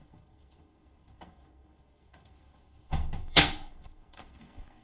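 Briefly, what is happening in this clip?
Laundry being loaded by hand into the drum of a front-loading Candy GrandÓ GO145 washing machine: fabric rustling and a string of sharp clicks and knocks from the door and drum.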